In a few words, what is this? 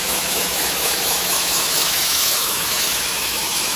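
pressure washer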